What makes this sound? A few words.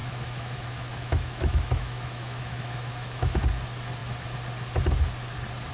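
computer keyboard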